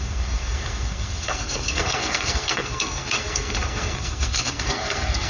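A paintbrush working on paper: faint scratchy rubbing strokes with scattered light clicks, starting about a second in, over a low steady hum.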